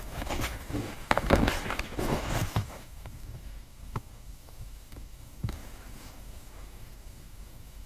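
A run of loud knocks and rustling for about three seconds, then scattered faint clicks and taps over a low background.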